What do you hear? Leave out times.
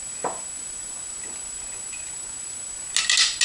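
Small hard parts of a paintball marker clicking and knocking as they are handled.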